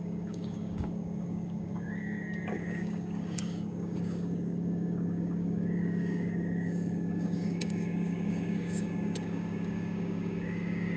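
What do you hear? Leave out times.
The boat's small engine running at a steady, even hum with no change in pitch.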